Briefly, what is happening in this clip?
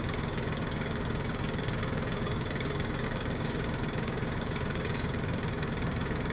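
A boat's engine idling steadily, a low, even running sound with no change in pace.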